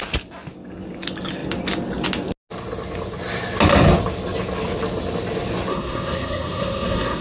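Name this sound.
water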